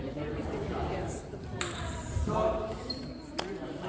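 Spectators talking in a large gym, with a basketball bouncing on the hardwood court. There is a sharp knock about three and a half seconds in, just after a short high squeak.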